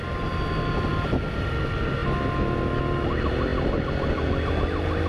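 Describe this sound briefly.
Police motorcycle engine accelerating hard at speed, its pitch climbing again and again through the gears, over dense wind and road noise. A siren sounds in short repeated tones.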